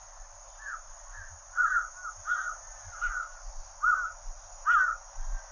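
Steady high-pitched drone of cicadas, with a bird giving a string of about eight short, harsh calls from about half a second in.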